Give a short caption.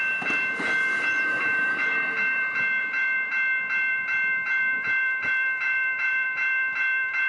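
Level-crossing warning bell ringing steadily as bi-level commuter coaches roll past with wheel clatter.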